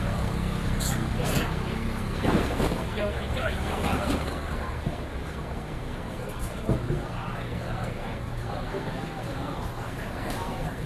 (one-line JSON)
{"title": "彰化民生市場, Changhua City - Walking in the traditional market", "date": "2017-03-18 09:05:00", "description": "Walking in the traditional market", "latitude": "24.08", "longitude": "120.55", "altitude": "24", "timezone": "Asia/Taipei"}